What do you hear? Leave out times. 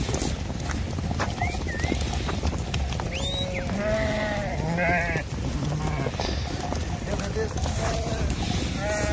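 A flock of sheep bleating.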